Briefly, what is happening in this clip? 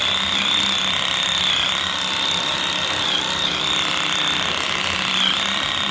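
Handheld electric cow-tail brush running continuously.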